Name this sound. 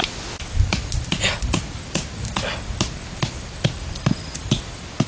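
clicks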